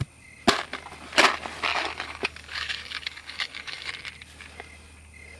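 Small plastic boxes handled and opened by hand: a few sharp clicks and snaps in the first second and a half, then a couple of seconds of crackling and rustling.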